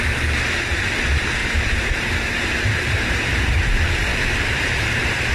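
Wind buffeting the microphone in uneven gusts, over a steady hiss of wind.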